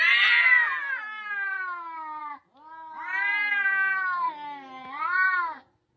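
Two domestic cats yowling at each other in a face-off: two long, wavering yowls, the first the loudest with a slowly falling pitch, the second ending in a rise and fall. This drawn-out caterwauling is a territorial threat display before a fight.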